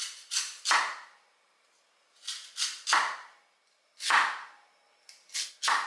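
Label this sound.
food preparation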